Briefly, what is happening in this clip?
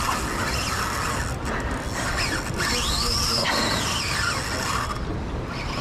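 Fishing reel working against a hooked fish, with a mechanical ratcheting from the reel gears.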